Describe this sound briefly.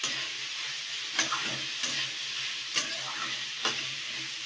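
Chopped vegetables sizzling in hot oil in a metal kadai while a spatula stirs them.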